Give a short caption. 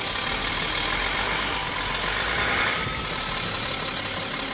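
A BMW's engine idling steadily as the car creeps slowly forward onto a soccer ball.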